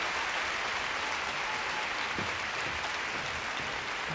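Large concert-hall audience applauding steadily, greeting a performer who has just been introduced.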